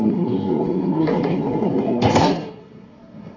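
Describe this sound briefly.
Heavy steel tool chest on a sliding carriage rolling along the truck-bed track on 608 ball bearings.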